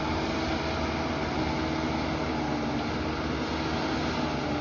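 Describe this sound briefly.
The diesel engine of an ACE AX 124 backhoe loader runs steadily while the backhoe arm is worked. The engine note wavers slightly up and down with the load.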